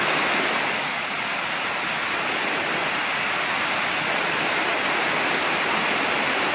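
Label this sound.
stream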